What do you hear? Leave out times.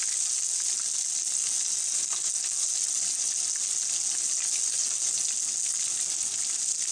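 Breaded pieces deep-frying in hot oil in a pan: a steady sizzle with fine crackling.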